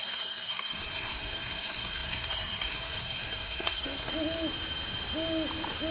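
Night rainforest ambience: a steady, high insect drone, faint. From about three and a half seconds in, a night animal gives short, even-pitched hooting notes, mostly in pairs.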